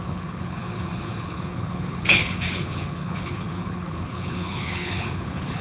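Automatic car wash machinery running: a steady hum with a hiss of spray and cloth washer strips. A single sharp knock comes about two seconds in.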